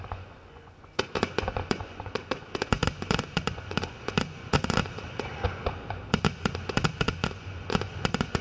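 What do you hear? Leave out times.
Aerial fireworks shells bursting.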